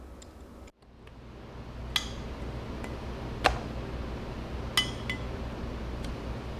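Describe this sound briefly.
Ninja Professional countertop blender motor spinning up with a rising whine.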